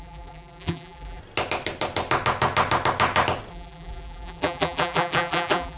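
Small plastic bottle of Nuvo Crystal Drops rapped lid-down against a craft mat in quick sharp taps, about eight a second. One run lasts about two seconds, then a shorter run follows near the end.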